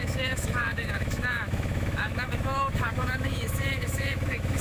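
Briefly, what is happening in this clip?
Steady low drone of a bus engine and road noise, heard inside the moving bus's cabin under a man talking.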